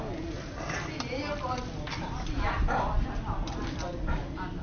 Guangming Rd., Fangyuan Township - Small village
On the streets of hamlet, Dialogue between people who live in a small village, Traffic Sound, Zoom H6